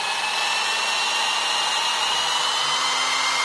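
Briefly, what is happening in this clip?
Electric drill spinning a belt-driven car alternator: after a short blip.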